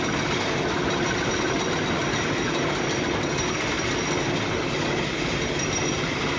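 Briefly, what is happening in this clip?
Outlaw Run wooden roller coaster train running along its track, a steady loud noise of wheels on track with a thin high whine.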